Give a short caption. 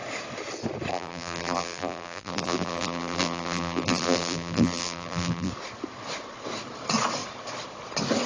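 Wooden spoon stirring and scraping flour in an aluminium pot, with irregular scrapes and knocks of the spoon against the pot's sides.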